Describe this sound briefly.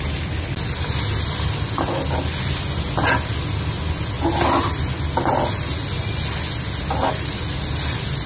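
Raw mango slices sizzling in hot oil in a pan.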